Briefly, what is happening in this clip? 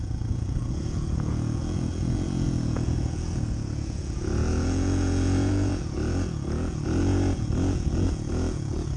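Honda CRF100F's small air-cooled four-stroke single-cylinder engine revving up and down as the dirt bike is ridden over sand, picked up close from the bike's onboard camera.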